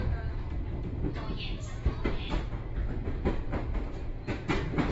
Western Line, Taiwan - Tze-Chiang Train
Zhongli Station to Taoyuan Station, Zoom H4n+ Soundman OKM II